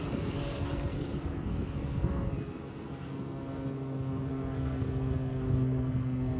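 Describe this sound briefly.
A motor engine drones steadily.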